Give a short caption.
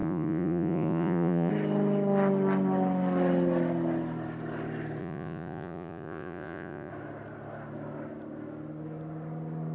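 Extra 300L aerobatic plane's engine and propeller droning steadily through aerobatic manoeuvres.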